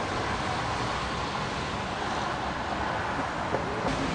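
Steady road-traffic and engine noise with no single event standing out. About three and a half seconds in, a deeper, steady engine hum sets in.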